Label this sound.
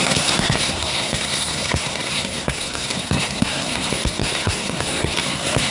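welding arc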